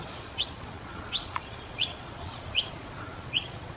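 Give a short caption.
Noisy Miner fledglings calling.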